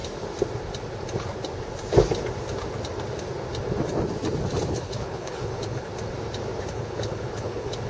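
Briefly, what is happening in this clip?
Car engine and road noise heard from inside a moving vehicle on a wet road, a steady hum with a few level tones.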